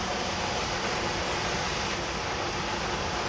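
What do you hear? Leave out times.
Steam locomotive's boiler blowdown.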